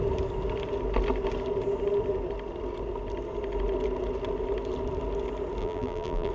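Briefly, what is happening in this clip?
Ride noise from a bicycle-mounted camera rolling along a sidewalk: wind rumbling on the microphone and a steady droning hum, broken by a few sharp knocks as the bike goes over bumps and cracks.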